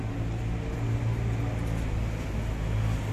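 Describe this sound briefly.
City street background noise: a low rumble of traffic.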